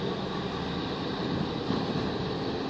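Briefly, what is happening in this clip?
Marine diesel engine running with a steady drone, with a few short knocks over it.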